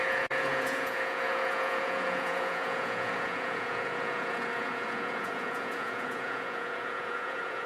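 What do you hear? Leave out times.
Knuth Turnado geared-head engine lathe running: a low hum.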